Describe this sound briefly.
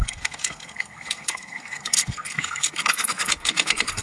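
Hand tools clicking and knocking on the front wheel hub of a 1995 Mitsubishi Montero while the locking hub is taken off: scattered small metallic clicks and taps, a few dull thuds early.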